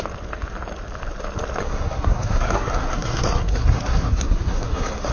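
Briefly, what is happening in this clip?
Scott Genius 720 Plus mountain bike descending a rocky trail: a continuous crunching rattle of tyres over stones and gravel, full of small knocks from the bike and heavy low rumble.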